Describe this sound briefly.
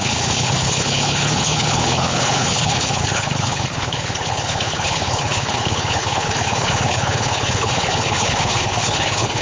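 1980 Yamaha XS650's air-cooled parallel-twin engine running at idle.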